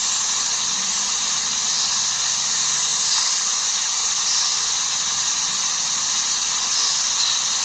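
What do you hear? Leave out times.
A steady high-pitched hiss at an even level, with no other sound standing out.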